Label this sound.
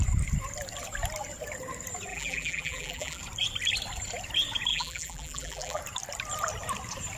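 water trickle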